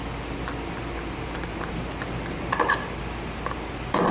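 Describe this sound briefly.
Screwdriver and plastic lamp receptacle being handled as a wire is fastened to its terminal screw: a few sharp clicks and knocks.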